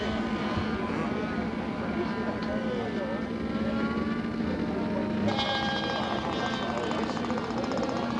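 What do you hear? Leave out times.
Small engine of a radio-controlled model powered parachute running with a steady drone, its pitch sliding slowly down and back up as the model comes in to land.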